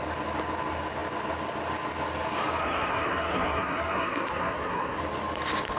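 Steady low hum and hiss of a small room's background noise, with a few faint clicks near the end.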